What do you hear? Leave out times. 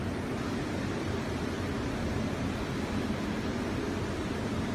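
Seven-colour rotogravure printing machine for plastic film running, a loud, steady, even rush of machine noise with no distinct knocks or rhythm.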